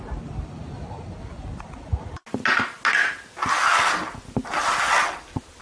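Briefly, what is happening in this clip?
Small plastic cups being slid around on a hard floor, four scraping sounds in quick succession, with light taps as the cups are set down.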